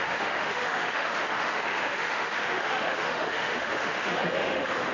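Audience applauding steadily and continuously.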